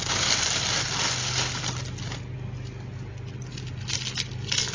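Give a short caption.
Ice cubes clinking and rattling against a cup as they are dropped into a pineapple drink.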